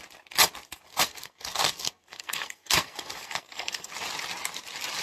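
Large plastic mailer bag crinkling and rustling as it is handled and pulled open. There are a few sharp crackles in the first three seconds, then a denser, continuous rustle.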